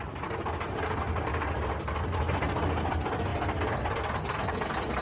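Big Thunder Mountain Railroad mine-train roller coaster rolling along its track: a steady low rumble with dense rattling clatter.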